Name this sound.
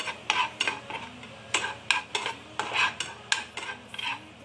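spoon stirring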